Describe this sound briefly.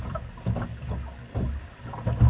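River water slapping and knocking irregularly against the hull of a drift boat riding a moving current, over a steady low rumble.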